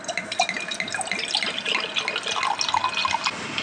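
White wine poured from a bottle into a stemless wine glass: a quick run of small splashes and bubbling that stops about three and a half seconds in.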